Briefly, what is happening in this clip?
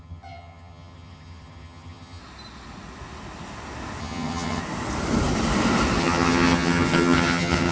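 Electric freight train hauled by an E494 locomotive passing close at speed.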